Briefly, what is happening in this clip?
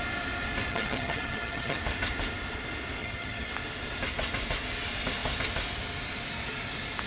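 Laos–China Railway Lane Xang electric multiple unit passing at speed.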